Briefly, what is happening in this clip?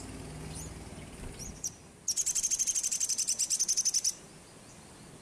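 Male olive-backed sunbird (sogon) singing.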